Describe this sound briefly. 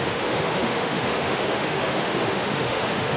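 Fast-flowing, rain-swollen river rushing steadily.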